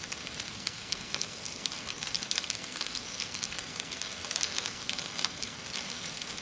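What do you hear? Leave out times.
Ice from an ice storm falling on snow and iced-over surfaces.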